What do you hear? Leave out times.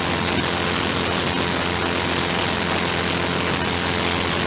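Engine and propeller of the MudSkipper ground-effect wing craft running steadily in cruising flight, a constant engine hum under a loud rush of air across the microphone.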